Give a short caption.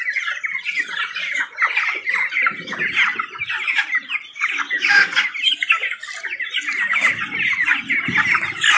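A large flock of three-week-old broiler chickens peeping and cheeping all at once, a steady dense mass of short high calls with no pauses.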